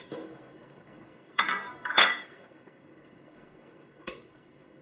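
A plate and a metal ladle clinking against the rim of an enamel cooking pot: about five sharp clinks, the loudest two close together about a second in, and a last one near the end.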